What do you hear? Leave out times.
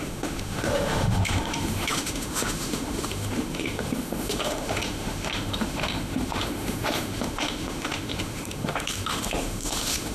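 Close-miked biting and chewing of thin-crust Margherita pizza, with irregular crisp crunches of the crust and wet mouth sounds.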